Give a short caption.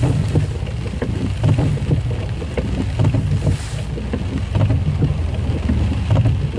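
Steady low rumble of rain and wind on a parked car, heard from inside.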